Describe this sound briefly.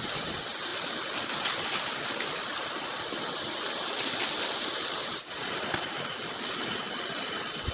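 Insects keep up a steady, high-pitched chirring trill.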